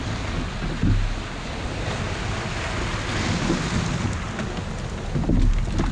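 Shallow ocean surf washing and swirling around a kayak hull, with wind buffeting the microphone; louder low gusts about a second in and again near the end.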